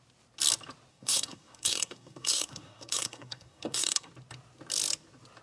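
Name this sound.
ratchet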